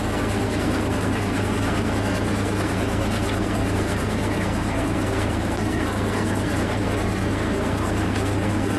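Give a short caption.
Graphite pencil shading on drawing paper: a continuous soft scratching and rubbing, over a steady low hum.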